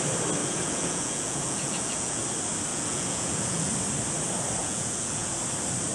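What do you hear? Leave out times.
Steady rushing roar of a Boeing 737-800's CFM56-7B jet engines.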